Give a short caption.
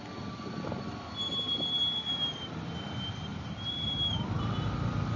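City street traffic: engines of cars and motorcycles running and moving in slow traffic.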